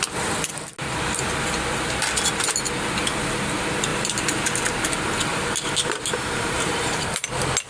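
Metal parts of an air impact wrench clicking and clinking as the housing is handled and fitted onto the body, over a steady background noise.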